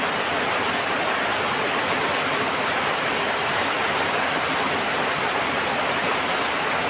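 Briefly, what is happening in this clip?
Heavy rain falling steadily on corrugated tin roofs, with water pouring off the eaves.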